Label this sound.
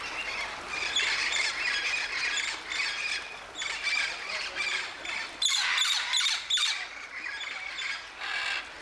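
parrot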